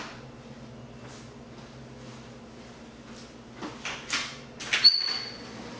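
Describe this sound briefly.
A room door being opened and shut, with several knocks and thuds.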